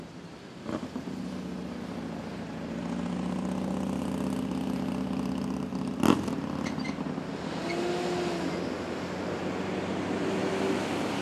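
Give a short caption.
Diesel semi truck pulling double bulk tanker trailers drives away.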